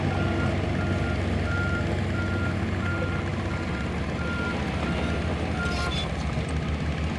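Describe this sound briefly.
Heavy earthmoving machinery running.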